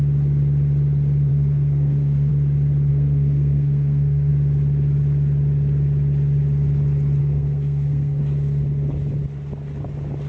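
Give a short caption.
Tour boat's engine running with a steady low drone, heard on board.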